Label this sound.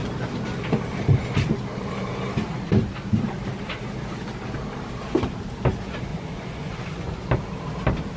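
knocks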